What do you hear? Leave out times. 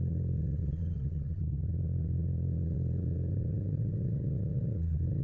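Yamaha MT-07 (FZ-07) 689 cc parallel-twin engine and exhaust running at low road speed, the pitch rising and falling gently with small throttle changes.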